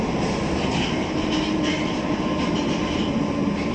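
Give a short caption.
London Underground train running, heard from inside the carriage: a loud, steady rumble of wheels on the rails with rattling and clatter.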